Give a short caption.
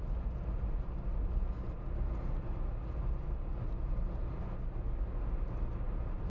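Steady low rumble of a car driving at road speed, heard from inside the cabin: engine and tyre noise on the road.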